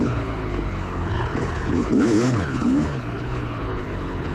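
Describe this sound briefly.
Two-stroke enduro dirt bike engine revving up and down over and over as the throttle is worked while riding.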